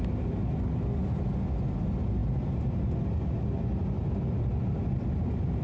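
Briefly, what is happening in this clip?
Steady airliner cabin noise: jet engine and airflow rumble heard from a window seat over the wing during the descent to landing.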